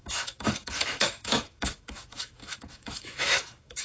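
Fat black felt-tip marker scratching short strokes onto a paper plate, about three strokes a second, with two sharper clicks a little over a second in.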